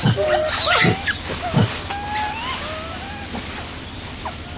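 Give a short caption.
Many short, chirping animal calls that rise and fall in pitch, some high and some lower.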